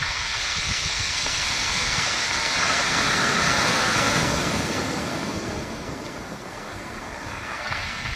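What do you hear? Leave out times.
Sea waves breaking and washing up over a pebble beach, the surf hiss swelling and fading in several slow surges.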